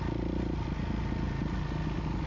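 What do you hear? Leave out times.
Yamaha WR450F single-cylinder four-stroke dirt bike engine running under way on a dirt trail, heard from on the bike, its note rising and falling with the throttle over a steady rush of wind.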